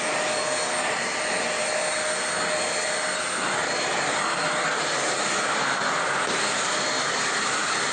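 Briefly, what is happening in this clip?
Corded stick vacuum cleaner running steadily, its motor whine holding one pitch, with a few brief knocks along the way.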